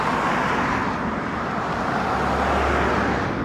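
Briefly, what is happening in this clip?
Road traffic: cars passing one after another.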